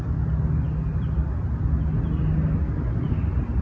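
Steady low rumble of an engine running somewhere out of sight, with a held hum, and a few faint bird chirps over it.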